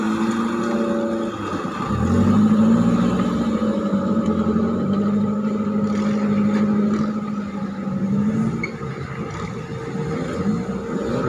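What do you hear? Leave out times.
Small Suzuki Jimny 4x4s driving through a shallow river, engines revving up and down as they push through the water, with water splashing.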